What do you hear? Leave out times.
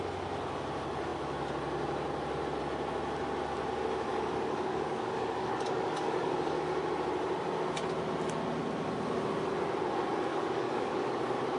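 Engine and road noise inside a moving truck's cab at highway speed.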